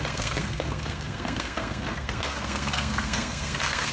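SANY tracked excavator's diesel engine running steadily while a tree it is pushing over cracks and snaps. The splintering and breaking of branches grows denser toward the end as the tree comes down.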